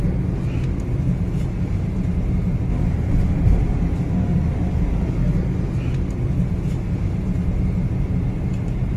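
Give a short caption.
Road noise heard inside a moving car.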